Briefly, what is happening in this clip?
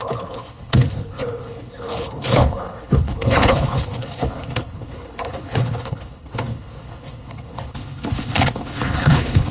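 Clattering, knocking and rustling as plumbing parts under a kitchen sink are handled: braided supply lines, a corrugated drain hose and a plastic sink-drain ring.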